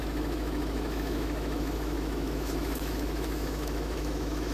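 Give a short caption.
Steady outdoor ambience: a continuous low rumble under an indistinct murmur of several people talking.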